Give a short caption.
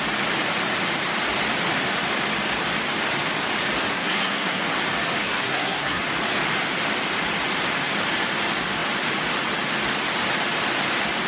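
Ceccato Aquarama Stargate S7 rollover car wash running over a car, giving a loud, steady rushing noise.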